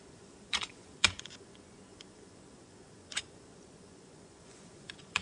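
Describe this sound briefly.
A few scattered keystrokes on a computer keyboard.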